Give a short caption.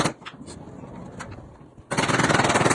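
Interlocking plastic modular mat tiles being handled and pressed together on a hard tile floor.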